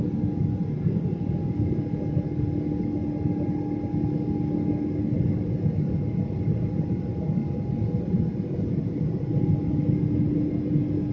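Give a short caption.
Cabin noise of a Boeing 777-300 climbing after take-off, heard beside the wing engine. The turbofan and airflow make a steady low rumble with a few steady hum tones over it.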